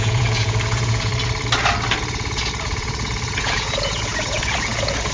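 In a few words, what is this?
electric motor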